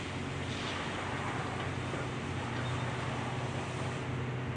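Demolition excavator's diesel engine running steadily, a constant low hum under a broad rough noise as its arm works the broken concrete and rebar of the bridge deck.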